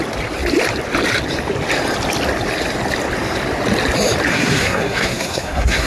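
Wind on the microphone and shallow seawater lapping among rocks on a reef flat, with scattered light clicks.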